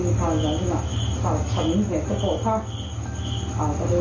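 Crickets chirping: a continuous high trill with a lower chirp repeating about twice a second, over a low steady hum, with a person speaking over it.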